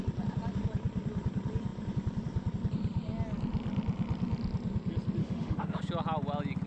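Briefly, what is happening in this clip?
Small boat's engine running with a rapid low chugging.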